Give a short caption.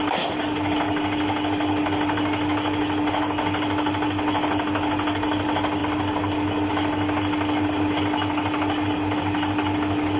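Electric noodle-dough roller machine running steadily with a motor hum and low rumble as dough is fed through its rollers.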